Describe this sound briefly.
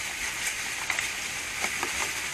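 Rain falling in a garden.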